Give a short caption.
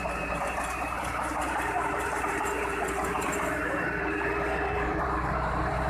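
Volvo tracked asphalt paver's diesel engine running steadily close by.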